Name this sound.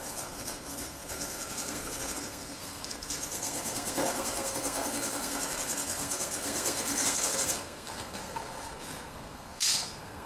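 pencil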